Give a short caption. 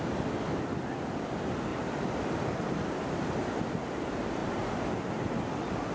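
Fireworks display heard from among the crowd: bursts and crackle merging into a steady mass of noise, with wind on the microphone.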